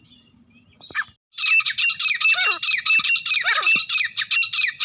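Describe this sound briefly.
Grey francolin calls.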